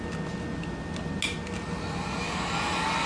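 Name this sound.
heat gun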